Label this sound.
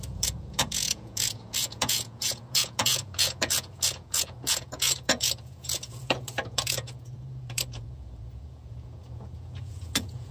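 ratchet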